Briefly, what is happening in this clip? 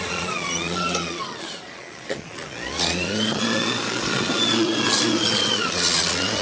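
Heavy earthmoving machinery's diesel engines working, revving up and easing off again and again.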